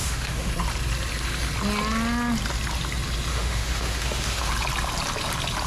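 Water spraying from a garden hose nozzle onto a snake plant's root ball and splashing down into a basin of water, washing the soil off the roots. A short voice sound comes about two seconds in.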